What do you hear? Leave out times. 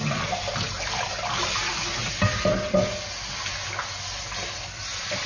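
Water running from a handheld shower head into a plastic basin of soapy water while a cat is washed, with splashing from hands scrubbing its fur.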